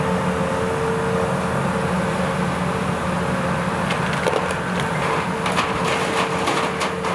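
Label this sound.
excavator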